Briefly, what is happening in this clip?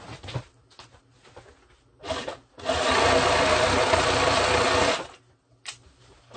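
Sewing machine stitching in stop-start runs.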